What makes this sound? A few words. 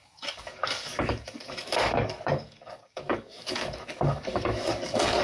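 knife cutting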